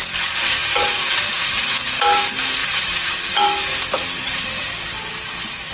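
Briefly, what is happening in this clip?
Coconut slices and crushed ginger-garlic sizzling in coconut oil in a nonstick pan.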